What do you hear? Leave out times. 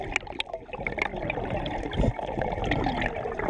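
A scuba diver breathing through a regulator, heard underwater right at the camera: long exhalations send bubbles rushing and gurgling past the housing.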